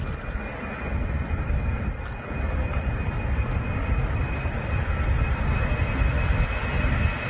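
Boeing 747-400F freighter's four turbofan engines at takeoff power on the takeoff roll: a deep rumble with a steady high whine, growing louder as the jet comes closer.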